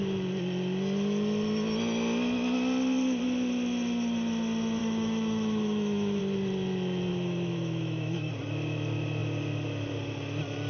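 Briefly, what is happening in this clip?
Suzuki GSX-R 750 K5's inline-four engine heard from on board at speed.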